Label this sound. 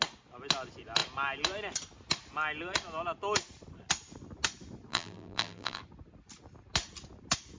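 hammer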